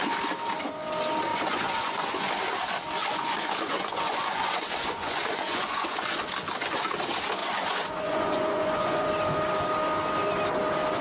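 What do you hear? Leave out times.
Industrial crusher machine breaking material with constant cracking and splintering over a steady motor whine.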